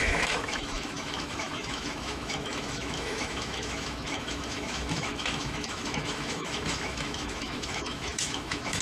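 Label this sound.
alarm clock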